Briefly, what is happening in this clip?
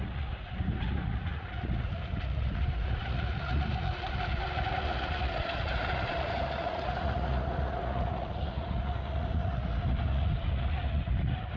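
Pro Boat Blackjack 42 RC catamaran running on 8S, its brushless electric motor whining with a pitch that wavers up and down with the throttle.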